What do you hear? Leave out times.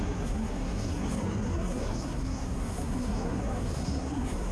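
Outdoor woodland ambience: a steady high-pitched insect trill with short chirps repeating over it, above a low rumbling noise.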